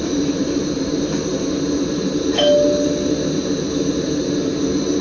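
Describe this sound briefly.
Cab interior of an SGM Sprinter electric train standing at a platform: a steady electrical hum, with sharp clicks and clunks from the driver's desk controls.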